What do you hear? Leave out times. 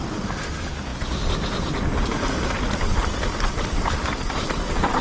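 Mountain bike riding down a dirt trail: wind buffeting the action camera's microphone over tyres rolling on the ground, with scattered sharp clicks and knocks from the bike.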